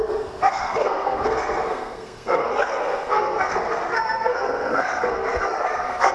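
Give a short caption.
Many dogs barking and yipping at once in an unbroken, overlapping din.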